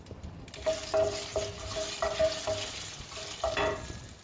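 Mustard seeds, urad dal and dried red chillies sizzling in hot oil in a stainless steel pan as they are stirred with a wooden spoon: the tempering for a spinach dal. The spoon knocks the pan several times with a short ring. The sizzling starts about a second in and dies down near the end.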